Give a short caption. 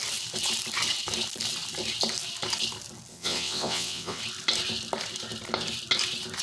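Curry leaves, dried chillies and dal frying in a little oil in a wok, with a steady sizzle. A wooden spatula stirs and scrapes against the pan in quick repeated strokes.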